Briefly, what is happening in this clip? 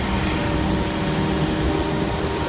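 Steady car noise heard from inside the cabin while driving: a low rumble with held tones, and a few short knocks.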